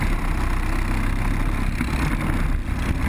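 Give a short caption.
Briggs & Stratton four-stroke kart engines running at racing speed, heard from onboard a kart in a close pack, mixed with a steady rushing noise.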